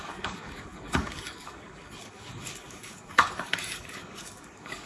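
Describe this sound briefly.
Kitchen knife sawing through a rolled flatbread wrap on a ceramic plate, with a few sharp clinks of the blade against the plate.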